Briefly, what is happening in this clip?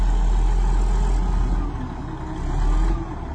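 Caterpillar motor scraper's diesel engine running with a deep rumble, its speed rising and falling several times as it is revved and eased off.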